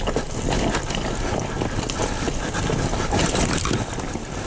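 Dirt bike engine running while under way, with wind noise on the microphone and scattered short knocks.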